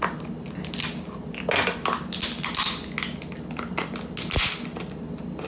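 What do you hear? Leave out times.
Snow crab legs being cracked and their shells snapped apart by hand close to the microphone.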